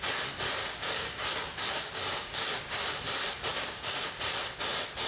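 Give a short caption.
Steam locomotive C11 325 standing and hissing steam, the hiss beating in a fast, even rhythm throughout, over a steady high shrill.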